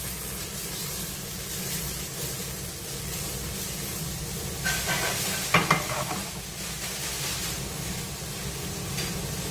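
Shrimp sizzling in oil in a frying pan over a gas flame, stirred and tossed, with a short burst of louder clattering and scraping from the pan about five and a half seconds in.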